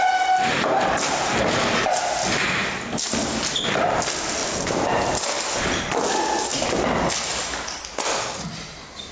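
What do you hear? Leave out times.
Pens, papers and other small desk items knocked off a desk, clattering and thudding onto a tiled floor again and again, with abrupt jumps between one spill and the next.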